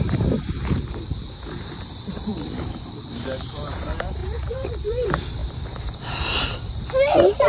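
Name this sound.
child voice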